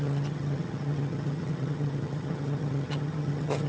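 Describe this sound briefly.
Steady low hum of room background noise.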